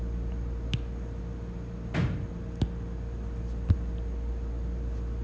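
Steady low background hum, with a handful of soft, scattered clicks and taps, the loudest about a second and a half apart.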